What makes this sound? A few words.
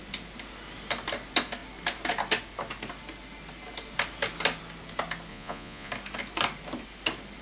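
printer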